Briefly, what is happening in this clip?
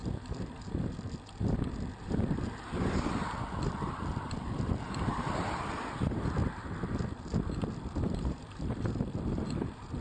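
Wind buffeting the microphone of a bicycle-mounted camera while riding, a steady gusty rumble with road noise.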